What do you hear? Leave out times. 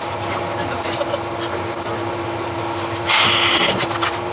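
Steady hum inside a train passenger car standing at a station.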